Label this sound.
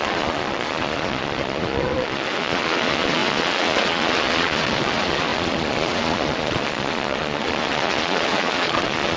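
ocean waves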